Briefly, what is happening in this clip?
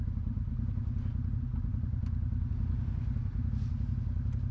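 Off-road vehicle engine running steadily at low speed, a low even rumble with no revving, with a few faint ticks and clatters over it.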